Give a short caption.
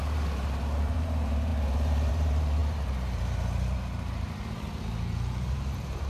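Steyr-Puch Pinzgauer 710M army truck's air-cooled four-cylinder petrol engine running under load as it drives over rough ground.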